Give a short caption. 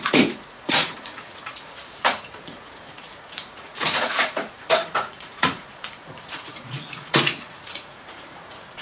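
Irregular clicks, taps and light rattles of plastic and metal laptop parts as a Dell Inspiron 1545's motherboard is worked loose and lifted out of its chassis.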